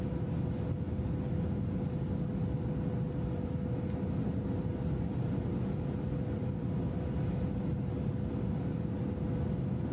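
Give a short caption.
Steady cabin noise inside a Boeing 737-700 over the wing, made of engine and airflow noise, on approach with the flaps extended. A steady hum runs through it, and the noise does not change.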